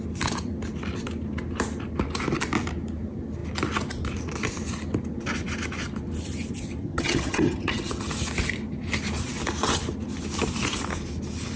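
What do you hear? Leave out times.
Paper and card packaging of an iPad Air box being handled: rustling, sliding and pulling at the paper documentation sleeve and cards, with a few light knocks against the box's paper tray.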